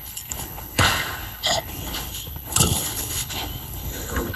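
Tools being handled in a shop: a sharp knock about a second in, the loudest sound, and a quick double knock near three seconds, with faint handling noise between them.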